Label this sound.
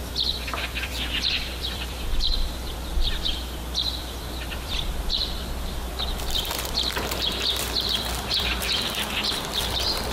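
bird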